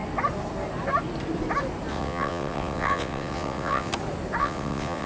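Schutzhund protection dog barking steadily at the helper hidden in the blind, about two barks a second: the bark-and-hold, in which the dog keeps the helper in place by barking without biting.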